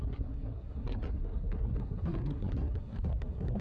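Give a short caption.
Wind buffeting the microphone of a bike-mounted camera while riding, with road and tyre noise.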